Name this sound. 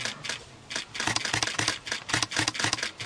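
camera shutter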